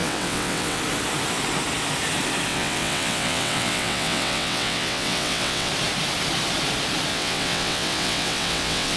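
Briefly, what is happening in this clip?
Waterfall on a forest stream pouring over rock into a pool: a steady rush of falling water.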